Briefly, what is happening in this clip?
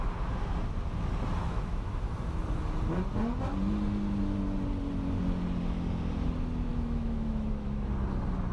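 Nissan 350Z's V6 engine accelerating, heard from inside the cabin.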